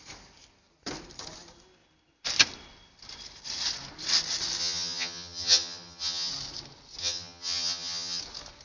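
A hand rummaging in a plastic-lined sack, a dry rustling and crinkling with a few sharp clicks. It comes in short pieces broken by silences at first, then runs on continuously from about two and a half seconds in.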